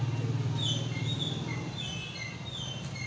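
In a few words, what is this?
engine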